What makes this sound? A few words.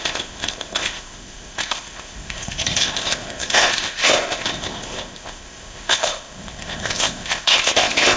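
card pack wrapper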